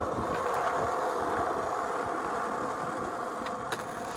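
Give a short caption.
Skateboard wheels rolling over rough asphalt, a loud steady roar broken by a few sharp clacks from the board.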